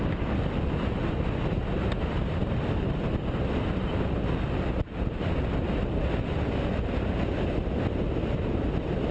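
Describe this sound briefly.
BMW F650GS motorcycle cruising at steady speed.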